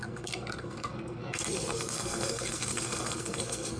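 Scattered light clicks and taps, then from about a second and a half in a steady rustling hiss with further clicks, like packaging or bedding being handled.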